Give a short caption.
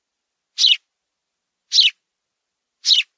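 House sparrow chirping.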